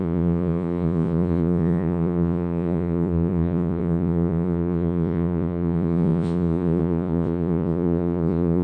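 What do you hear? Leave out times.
SNCF Z 50000 (Francilien) electric multiple unit running along the line, heard from aboard: a steady low rumble of wheels on rail and running gear, with faint ticks and one short knock late on.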